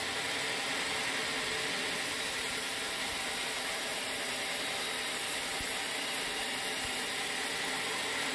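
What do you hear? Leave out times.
Band sawmill running steadily, its blade sawing through trembesi (rain tree) wood.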